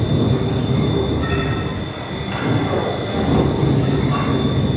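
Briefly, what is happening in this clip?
Cross-compound mill steam engine running, its large flywheel and spur gearing turning with a steady mechanical rumble that swells and fades in a regular rhythm. A faint steady high whine runs under it.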